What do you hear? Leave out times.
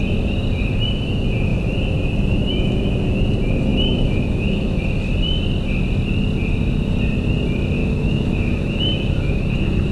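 A steady evening chorus of crickets chirping, many high, short chirps overlapping without a break, over a low background rumble.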